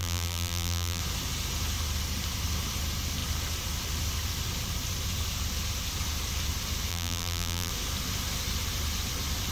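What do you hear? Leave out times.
Fountain's tall central water jet and arcing side jets falling into the basin.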